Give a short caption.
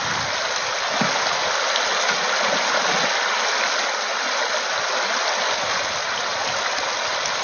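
Shallow river running steadily over stones and gravel.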